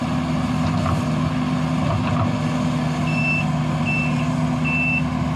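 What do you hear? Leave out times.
Takeuchi TL8 compact track loader's diesel engine running steadily as the machine works.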